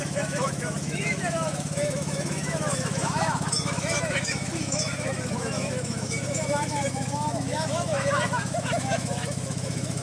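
Ride-on lawn tractor's small engine idling steadily, with people chatting over it.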